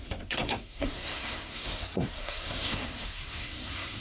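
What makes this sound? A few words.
clicks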